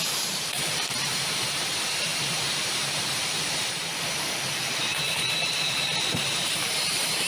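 Steady rain falling, an even hiss, with a sharp click about half a second in and a few more clicks in the second half.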